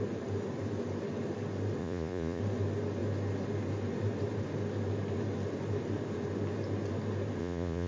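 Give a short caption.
Slices of bread frying in oil in a small skillet over high heat: a steady sizzle.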